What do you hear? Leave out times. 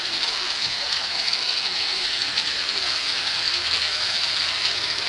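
A steady, even hiss that holds a constant level.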